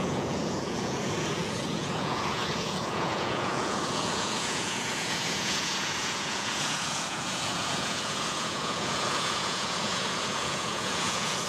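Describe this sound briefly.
Steam jetting from volcanic fumaroles: a loud, steady, rushing hiss.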